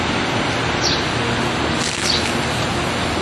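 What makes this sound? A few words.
bird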